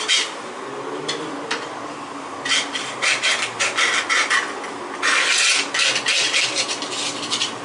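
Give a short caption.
Metal palette knife scraping and smearing acrylic paint across a painting board, in groups of quick strokes with short pauses between.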